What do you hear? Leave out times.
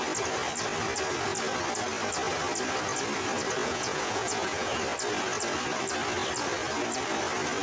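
Songbird nestlings begging from the nest.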